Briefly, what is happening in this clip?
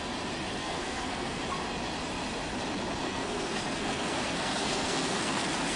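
Freight train rolling steadily past, loud: the continuous rumble of the freight cars' steel wheels on the rails.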